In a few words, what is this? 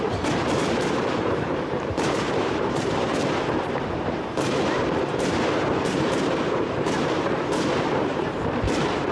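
fireworks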